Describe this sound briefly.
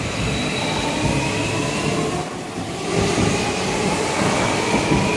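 Hanshin 5700-series electric train pulling away from the station, its traction motors whining upward in pitch as it accelerates.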